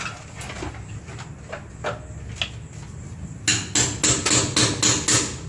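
A quick run of about eight sharp, loud knocks, like hammer blows, about five a second, starting a little past the middle, after lighter clicks and taps from work on the wiring and panel parts.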